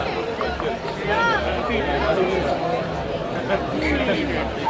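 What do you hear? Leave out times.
Many overlapping voices of players and touchline spectators calling out and chatting at once, with a few louder shouted calls standing out, around a rugby pitch during play.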